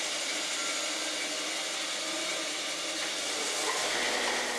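Stationary belt sander running steadily, sanding a small block of teak down toward thickness; a low hum joins about four seconds in.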